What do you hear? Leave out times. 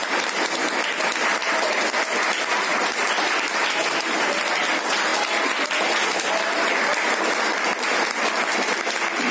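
Audience applauding steadily and continuously, many hands clapping without a break.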